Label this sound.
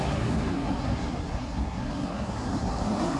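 wind and surf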